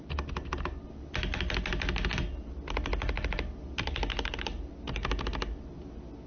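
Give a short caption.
Typing on a Leaven K550 87-key budget mechanical keyboard.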